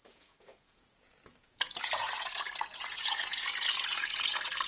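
Water pouring into a cooking pot around a sealed glass jar, filling the water bath for canning the compote. The rush starts suddenly about two seconds in and runs on steadily, after a few faint clicks.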